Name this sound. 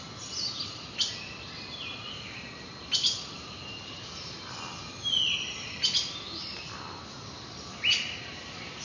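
birds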